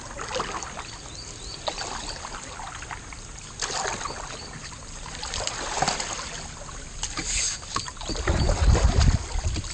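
Wooden canoe being paddled quietly, with soft paddle splashes and light knocks against the hull. Low rumbling on the microphone comes in over the last few seconds.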